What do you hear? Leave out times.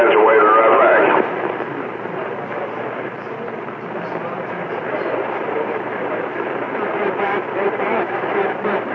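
CB radio receiver audio.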